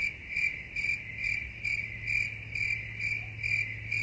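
Cricket chirping: a high, steady trill that pulses about twice a second, over a low steady hum.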